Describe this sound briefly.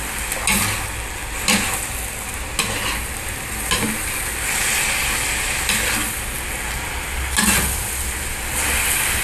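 Noodles and greens stir-frying in a wok: a steady sizzle.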